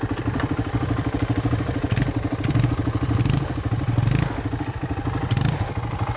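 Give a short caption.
Quad (ATV) engine idling steadily.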